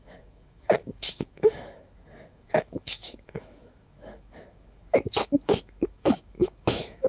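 A person sneezing softly again and again, with a quick run of sneezes in the second half. The sneezing is set off by dust.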